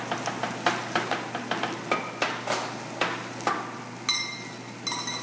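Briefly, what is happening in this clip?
Metal spatulas clacking and scraping on a steel teppanyaki griddle over the steady sizzle of rice frying.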